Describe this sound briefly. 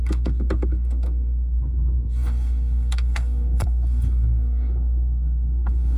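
Scattered light clicks and taps from hands on the controls in a parked BMW M4 cabin, with the ignition on and the engine not running, over a steady low hum.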